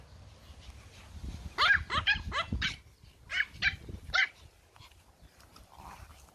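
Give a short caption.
Pomeranians barking in short, high-pitched barks that come in clusters with brief pauses between.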